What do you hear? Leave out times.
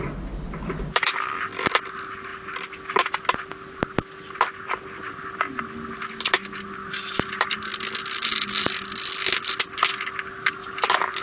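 Wood strips and steel bar clamps being handled on a workbench during a glue-up.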